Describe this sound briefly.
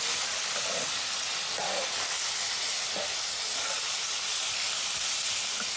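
Chicken pieces sizzling as they fry in a black two-handled karahi, with short clicks and scrapes of a metal spatula stirring them.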